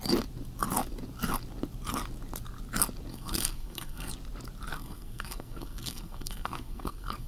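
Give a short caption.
Close-miked crunchy eating sounds for ASMR: bites and chewing, a dense run of crisp crackles and clicks.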